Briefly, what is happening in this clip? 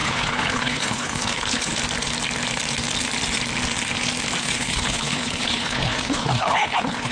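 Eggs frying in oil in a small pan on an induction cooktop.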